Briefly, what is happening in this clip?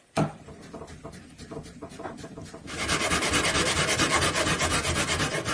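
A hand saw cutting off a protruding wooden peg.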